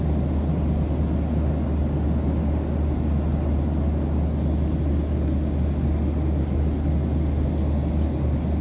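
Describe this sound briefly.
Steady, loud drone of a jet airliner's cabin in flight: engine and airflow noise, deepest in the low end.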